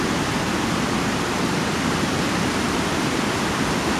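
River water rushing over a shallow rocky riffle: a steady, unbroken noise.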